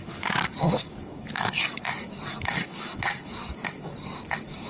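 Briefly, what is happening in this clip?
A pug making a string of short, breathy noises close to the microphone.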